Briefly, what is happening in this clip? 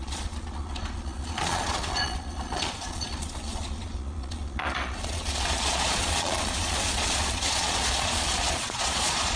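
Clear plastic bag rustling and crinkling while Oreo cookies are tipped from a bowl into it.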